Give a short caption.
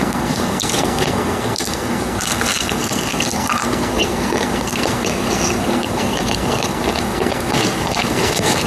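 Close-miked eating: crispy breaded chicken nuggets bitten and chewed, with irregular crunches and wet mouth clicks.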